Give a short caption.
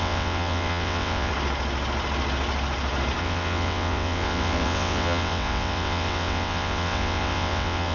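Norwood HD38 portable band sawmill's engine idling steadily.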